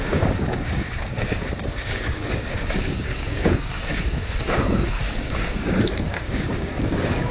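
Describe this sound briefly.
Wind rushing over a helmet camera's microphone as a mountain bike descends a rough dirt trail, with a constant clatter of chain, suspension and tyres over bumps.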